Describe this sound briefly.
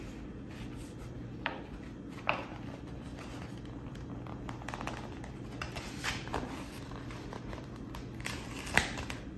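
Paper sticker sheets rustling and crinkling as they are handled and lifted, in short scattered bursts.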